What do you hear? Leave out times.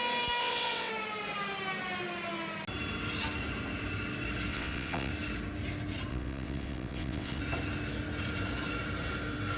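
Electric hand planer shaving a rounded pine spar.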